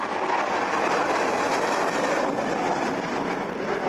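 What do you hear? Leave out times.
Boeing 737 jet airliner's twin turbofan engines at takeoff thrust as it climbs away just after lift-off.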